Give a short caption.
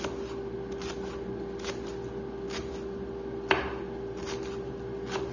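Kitchen knife chopping leafy green stalks on a wooden cutting board.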